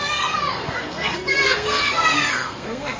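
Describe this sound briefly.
Many schoolchildren's voices chattering and calling out at once, a steady overlapping hubbub.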